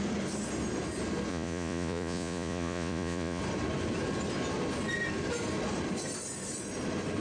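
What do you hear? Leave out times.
A CSX freight train of gondola cars rolling past close by: a steady rumble and rattle of steel wheels on the rails, with a faint, steady high wheel squeal over it.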